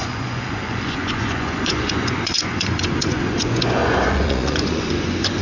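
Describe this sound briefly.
Scattered light clicks and small metallic rattles from parts being handled in a scooter's engine bay.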